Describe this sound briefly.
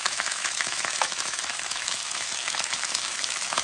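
Bok choy sizzling in hot oil in a frying pan while being stirred with a metal spoon. The steady sizzle is broken by occasional light clicks and scrapes of the spoon against the pan.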